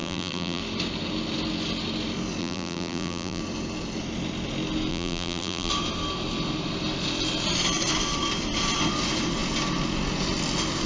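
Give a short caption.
Tractor-mounted flail hedge cutter working a hedge, the tractor engine and spinning flail head running steadily and growing louder as the machine draws closer.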